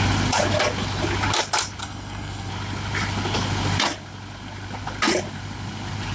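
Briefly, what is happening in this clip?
Diesel tractor engine running steadily while a backhoe bucket digs into brick and concrete rubble, with many sharp knocks and clatters of broken bricks and stones. The engine hum drops away briefly a few times.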